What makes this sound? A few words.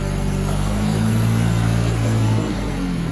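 car engine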